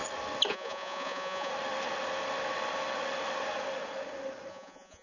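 Wood lathe running with a steady motor hum and a thin high whine, under the hiss of a skew chisel cutting the spinning wood. A brief knock comes about half a second in, and the sound dies away near the end.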